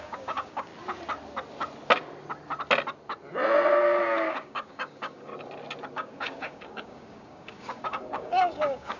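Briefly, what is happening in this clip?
A flock of chickens clucking.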